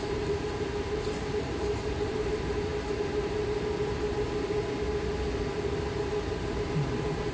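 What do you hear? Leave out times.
ES2G Lastochka electric train in motion: a steady ride noise with an even, high whine over a low rumble.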